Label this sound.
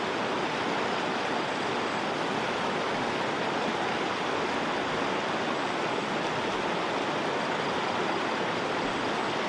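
river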